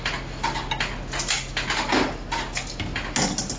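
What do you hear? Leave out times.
Kitchen scissors snipping through the shells of raw shrimp to cut along their backs: a run of irregular sharp clicks and crunches.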